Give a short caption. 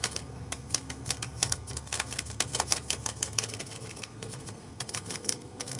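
A foam sponge dabbed rapidly against a plastic stencil on a paper journal page, making quick runs of light tapping clicks.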